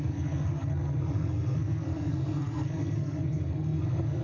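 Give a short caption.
Steady, loud low mechanical rumble, like a heavy engine running.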